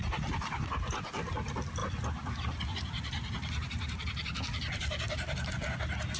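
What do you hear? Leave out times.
A small beagle-mix dog panting hard close to the microphone, tongue out, worn out from running in the heat.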